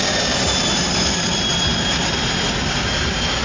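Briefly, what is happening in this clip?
Boeing 747 freighter's four turbofan engines at takeoff power as it climbs away: a steady jet noise with a faint high whine slowly falling in pitch.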